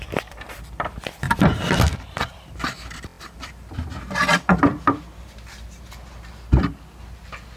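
Scattered knocks, clicks and rubbing from a length of wood and a hockey stick being handled; the loudest knocks come about one and a half seconds in.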